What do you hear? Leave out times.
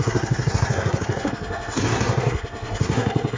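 Small engine of a ride-on vehicle running as it is driven along.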